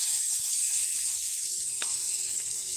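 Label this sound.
frying fish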